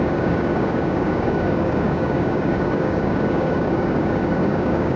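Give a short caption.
Airliner cabin noise in cruise: a steady rushing hum with a few faint constant tones, unchanging throughout.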